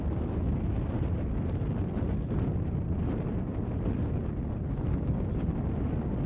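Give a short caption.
Wind buffeting the camcorder microphone: a steady low rumble with no distinct events.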